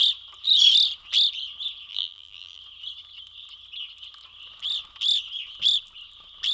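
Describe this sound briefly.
A flock of evening grosbeaks calling.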